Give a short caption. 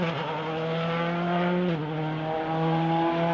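Skoda Fabia WRC rally cars' turbocharged four-cylinder engines revving hard through the gears on several passes. The pitch climbs and drops with each shift and throttle lift, with a few sharp cracks.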